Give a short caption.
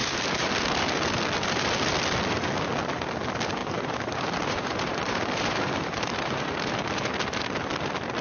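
Steady, loud rush of wind and road noise from a moving vehicle, with air buffeting the phone's microphone.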